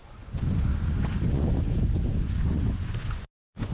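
Wind buffeting a small action-camera microphone: a steady low rumble. It breaks off in a brief dead silence near the end, where the recording cuts.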